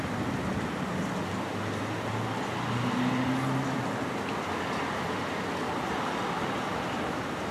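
Steady hiss of rain and traffic on wet roads during a thunderstorm, with a vehicle's engine hum swelling about three seconds in and fading out about a second later.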